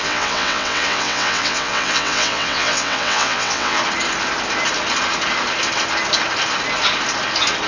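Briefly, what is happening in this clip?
Steady watery hiss with many small irregular clicks and ticks, like running or dripping water.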